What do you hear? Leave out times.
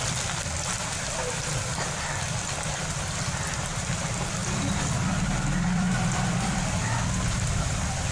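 Potato sticks for french fries deep-frying in hot oil in a pan: a steady, even sizzle of bubbling oil.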